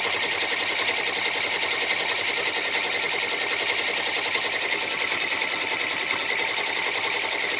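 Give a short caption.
Baby Lock Enterprise ten-needle embroidery machine stitching.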